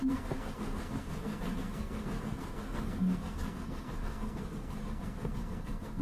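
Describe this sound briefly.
Steam-hauled passenger train, heard from aboard, running with a steady low rumble and a few light knocks from the running gear and rails.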